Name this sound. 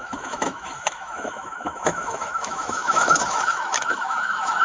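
siren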